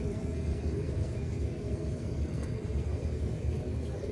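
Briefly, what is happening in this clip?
Reef aquarium pumps running: a steady motor hum over a low rumble of circulating water.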